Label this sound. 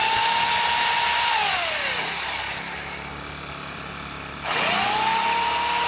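electric chainsaw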